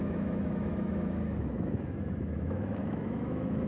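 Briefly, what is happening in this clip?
Snowmobile engine running while under way, its pitch stepping up and down several times as the throttle changes.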